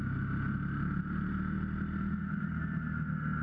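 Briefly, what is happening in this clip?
KTM 125 Duke's single-cylinder four-stroke engine running steadily while riding, its pitch falling and rising a little a few times.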